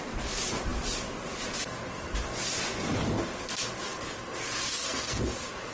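Futon mattresses and bedding being handled: fabric rustling with a few soft thumps as the bedding is set down.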